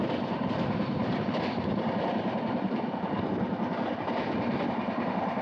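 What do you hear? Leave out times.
Wheels of an LHB passenger coach running on the rails at high speed: a steady rumble with a fast, regular pounding from a flat spot worn on a wheel, and occasional sharper clacks.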